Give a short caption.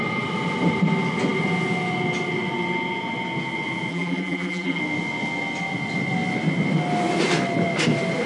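Inside a JR Kyushu 303 series electric train's motor car.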